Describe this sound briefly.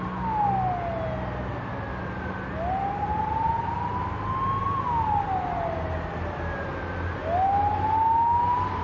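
Fire truck siren wailing.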